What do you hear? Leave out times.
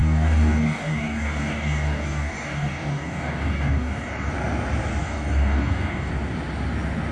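ATR 72-212(F) twin turboprop with Pratt & Whitney PW127 engines at takeoff power through its takeoff roll and climb-out.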